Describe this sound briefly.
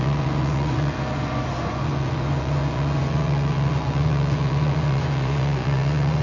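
A motor running steadily with a constant low hum and an even hiss, unchanging throughout.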